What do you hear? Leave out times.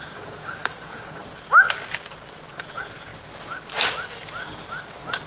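Casting a lure with a baitcasting rod and reel.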